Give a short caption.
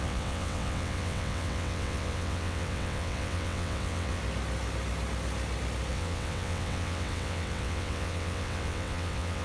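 New Holland Dabung 85 tractor's four-cylinder diesel engine running steadily under load, driving a wheat straw chopper through its PTO shaft. The engine and the chopper blend into one loud, steady drone with no change in speed.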